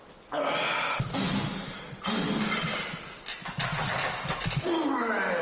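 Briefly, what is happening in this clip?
A man straining out loud through a heavy set on a plate-loaded chest press machine: loud grunts and forced breaths.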